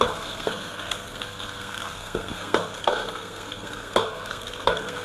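Egg and sausage sizzling in hot oil in a metal wok, stir-fried with a metal spatula that knocks and scrapes against the wok about eight times, each knock leaving a brief ringing tone from the wok.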